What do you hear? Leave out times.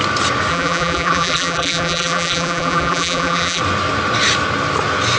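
Cloth rag rubbing and wiping a small metal lathe chuck, with light scratchy strokes and small clicks as the chuck is turned in the hands. A steady hum runs underneath.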